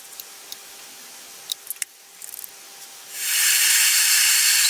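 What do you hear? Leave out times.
Clicks and light clatter as a stainless-steel electric kettle's lid and a probe thermometer are handled.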